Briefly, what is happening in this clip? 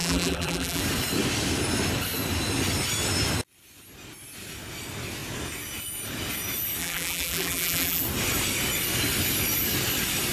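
Freight train of hopper cars rolling past, wheels clattering and squealing on the rails.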